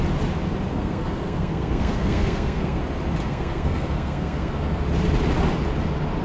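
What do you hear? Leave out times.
Scania L94UB bus with Wright Solar body heard from inside the saloon on the move: a steady engine drone with road noise.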